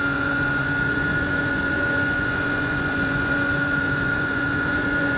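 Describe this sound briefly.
Electric motor and propeller of a large Skysurfer RC glider, heard through its onboard camera: a steady high whine at cruise throttle over a rush of air.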